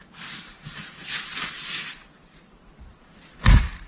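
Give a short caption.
Hand work sounds: two sharp knocks early on.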